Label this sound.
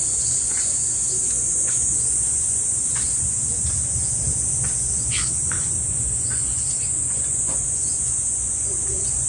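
insects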